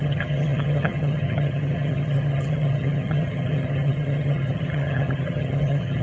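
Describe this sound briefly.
Steady low rumble from body-camera footage being played back.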